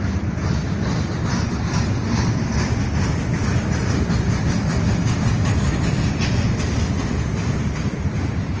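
Freight train of boxcars and intermodal container cars rolling past close by at speed: a steady rumble of steel wheels on rail with a rapid clatter of wheel clicks over the joints.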